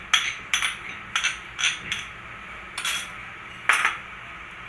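A spoon clinking and scraping against cookware as ketchup is added and stirred into chicken in sauce: about eight irregular, sharp clinks, the loudest one about four seconds in.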